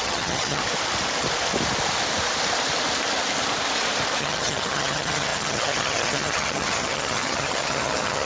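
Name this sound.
river rapids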